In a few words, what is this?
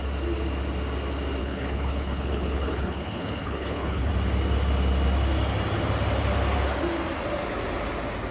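train whistle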